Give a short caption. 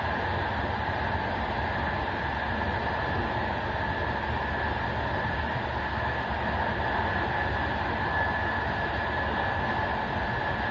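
Intercity passenger train running at speed, heard from the rear of the last coach: a steady rolling rumble of wheels on rail, with a faint steady whine held through it.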